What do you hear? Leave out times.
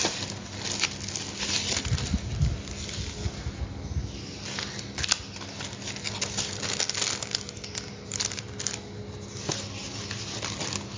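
Hands handling paper and cardboard craft pieces: irregular rustling and crinkling of paper and cellophane bags with light taps and scrapes on cardboard, over a low steady hum.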